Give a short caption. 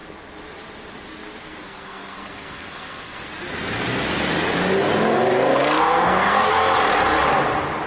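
Audi S8's 5.2-litre V10 at low speed.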